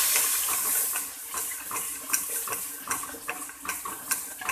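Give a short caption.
Onions and freshly added chopped tomatoes sizzling in oil in a metal pot while a spoon stirs them, with many light clicks of the spoon against the pot.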